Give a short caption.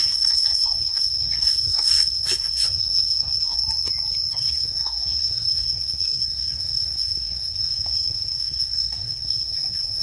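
Steady high-pitched drone of insects, with a few faint clicks over a low background rumble.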